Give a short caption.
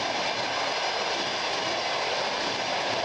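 Passenger train coaches passing close by: a steady, loud rushing noise of steel wheels rolling on the rails.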